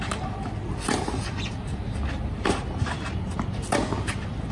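Tennis rally: a ball struck back and forth by rackets, three sharp hits about a second and a half apart.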